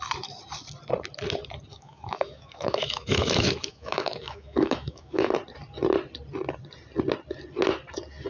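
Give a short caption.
Close-miked mouth crunching a spoonful of dry crumbles.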